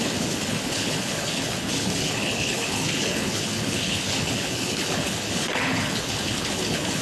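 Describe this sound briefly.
Marker writing on a whiteboard: a few short taps and a brief faint squeak over a steady, even hiss.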